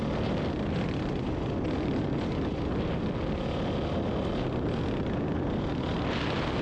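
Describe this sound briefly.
A vehicle engine running continuously.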